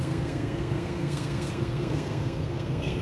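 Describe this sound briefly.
Steady city street traffic: cars and motorbikes running past, with a constant low rumble of engines and tyres.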